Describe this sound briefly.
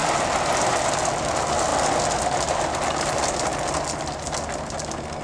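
Homemade rock trommel's rotating wire-mesh drum with rocks and dirt tumbling and rattling inside, many small clicks over a steady low hum.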